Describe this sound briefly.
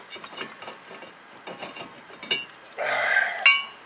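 Loose metal brake parts handled on the ground.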